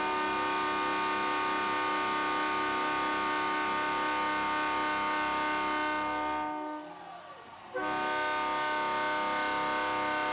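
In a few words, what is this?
goal horn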